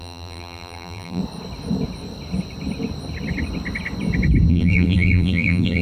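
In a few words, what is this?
thunder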